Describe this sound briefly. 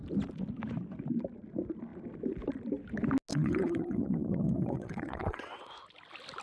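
Muffled underwater gurgling and water noise, picked up by a phone sealed in a waterproof pouch.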